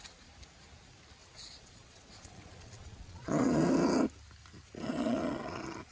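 A dog growling twice, with two rough growls about a second long each, the first one louder.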